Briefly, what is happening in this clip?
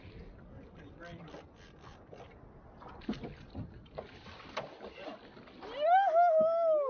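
Fishing reel ratcheting and clicking as it is wound against a fighting fish, a big snapper on a short jigging rod, with scattered handling knocks.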